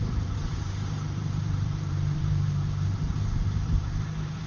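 Camper van's diesel engine idling steadily.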